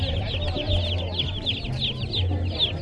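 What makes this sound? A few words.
chicks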